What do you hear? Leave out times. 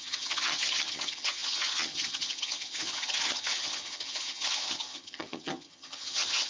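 Plastic poly mailer bag being torn open and crinkled by hand: a continuous run of crackling, irregular rustles and sharp crinkles.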